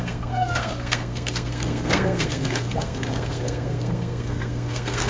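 Six-week-old puppies giving a few faint, short whimpers near the start and about half a second in, over scattered rustling and scratching of paws on newspaper.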